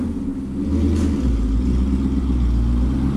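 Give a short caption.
Audi R8 V8 running through an Fi Exhaust valved catback system: a steady idle with a few short throttle blips.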